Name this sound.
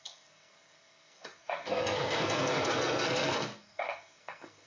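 sewing machine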